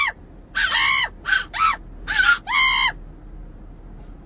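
A Chihuahua puppy gives a run of about six short, high-pitched yelps, each rising and falling in pitch. The yelps stop about three seconds in.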